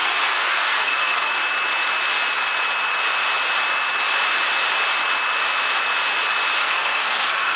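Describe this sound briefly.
Bixler RC foam plane's electric motor and pusher propeller running at steady cruise, a constant high whine over a rushing hiss of air past the onboard camera.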